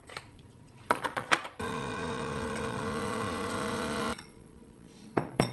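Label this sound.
coffee machine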